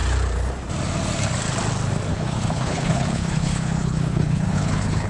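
Motorcycle engines running as off-road bikes ride along a dirt trail. The engine note dips briefly about half a second in, then holds fairly steady.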